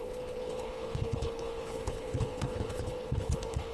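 Computer keyboard keys clicking in an irregular run from about a second in until near the end, over a steady electrical hum.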